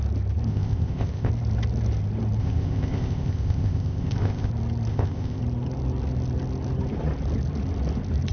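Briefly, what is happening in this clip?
Off-road vehicle's engine working hard through a dirt course, heard from inside the cab over low rumble.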